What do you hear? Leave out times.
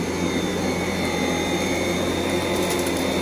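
Cordless stick vacuum cleaner running steadily as it is pushed over carpet, a even rushing hum with a steady high whine.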